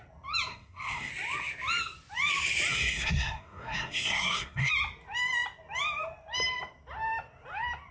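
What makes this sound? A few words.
puppy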